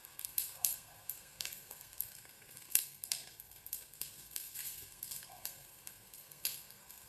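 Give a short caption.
Wood fire burning in an open wood stove, crackling with irregular sharp pops.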